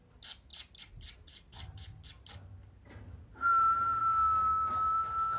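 A quick run of short, high squeaky clicks, about four a second, then a single steady whistled note held for about two seconds: a person whistling to a pet bird.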